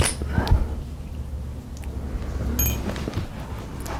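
A sharp click about a quarter second in, then a few faint knocks, from hands handling the induction coil and deflection tube apparatus on the table; a very short high squeak near three seconds, over a low steady hum.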